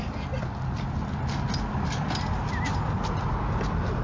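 Small hard wheels of two taped-together dollies rolling over rough asphalt: a steady rumble with scattered clicks and clatter.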